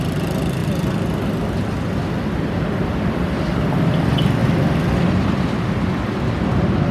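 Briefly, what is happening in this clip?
Airbus A320-216's CFM56 turbofan engines heard from the ground as the airliner climbs out overhead.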